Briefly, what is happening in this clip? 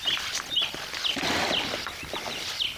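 Small birds chirping over and over in short falling notes, over the rustle and shuffle of Hereford-type cattle feeding and moving around on dry ground.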